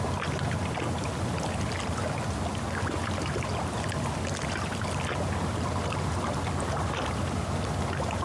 Bd Champlain, Québec, QC, Canada - Port of Quebec City
Recorded with a technica BP4025 audio microphone and an H4n recorder [mono]. Foggy day. Boats can be heard nearby.
28 October 2019, 12:55